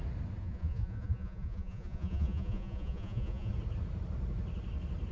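1966 Ford F100 pickup's engine idling steadily just after a cold start.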